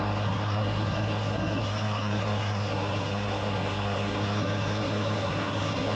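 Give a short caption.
Farm tractor's diesel engine running steadily under load as it pulls a rotary tiller through flooded paddy mud.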